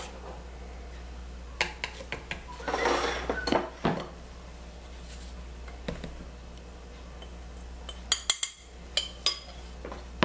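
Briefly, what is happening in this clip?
A hand wire whisk clinking, knocking and scraping against the mixing bowl as flour is whisked into a creamed butter cake batter, with scattered knocks of utensils on the bowl. A steady low hum runs underneath.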